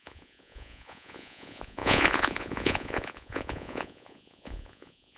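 Plastic sheeting crinkling and rustling for about two seconds as someone pushes through it, among scattered footsteps, with a dull thump near the end.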